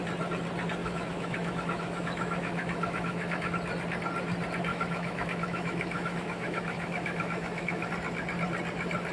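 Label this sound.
bandsaw sawmill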